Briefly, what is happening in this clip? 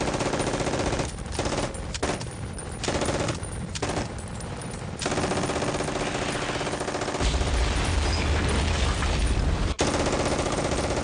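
War-film battle sound of machine-gun fire: rapid bursts broken by short pauses.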